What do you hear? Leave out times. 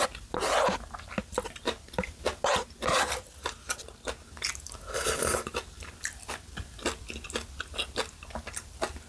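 Close-miked chewing and crunching of spicy noodles with crisp bean sprouts and young radish kimchi: a dense run of small crunches as the food is bitten and chewed, with a few louder, longer bursts.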